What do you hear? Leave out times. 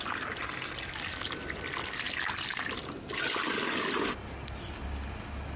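Water from a garden hose running and splashing over hands and into a metal wheel rim as something is washed under it.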